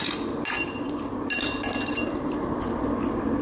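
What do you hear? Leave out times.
Metal utensils clinking and scraping against a pot in scattered light knocks during a meal of curry noodles and prawns, over a steady low background noise.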